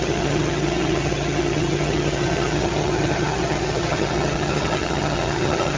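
Electric scooter's DC hub motor spinning without load at top speed on the third power level, a steady hum with a held high tone.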